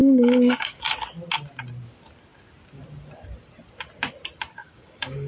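A child's hummed tune breaks off less than half a second in. Scattered light clicks and taps follow, a few at a time: a hermit crab's legs and shell knocking on plastic LEGO plates as it moves.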